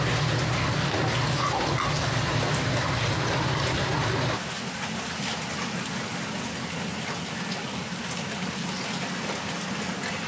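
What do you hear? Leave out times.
Beaten egg sizzling in a nonstick frying pan, a steady rain-like crackle with a few sharper pops.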